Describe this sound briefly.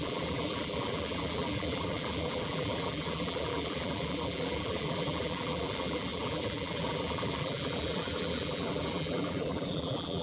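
Cabin noise of a Yak-42 airliner in flight: the steady rush of its three Lotarev D-36 turbofans, with a high turbine whistle over it, heard from a seat inside the cabin.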